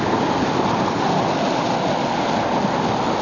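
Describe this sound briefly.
Small waves washing and splashing steadily onto a stony shore.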